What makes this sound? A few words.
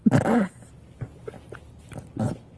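laughter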